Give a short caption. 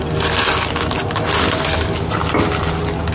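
Dried bamboo leaves crinkling and rustling as hands rub and shift the bundle in a stainless steel pot of soaking water, with irregular sharp little crackles throughout.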